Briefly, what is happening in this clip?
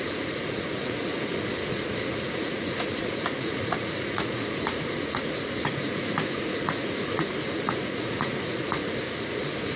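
Steady rush of flowing river water.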